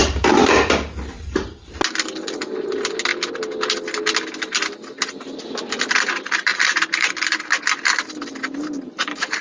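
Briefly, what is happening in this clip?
Scattered clicks, taps and light metallic rattles of hands and tools working in a car's cowl panel.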